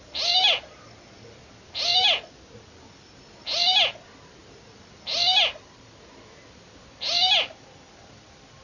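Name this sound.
animal call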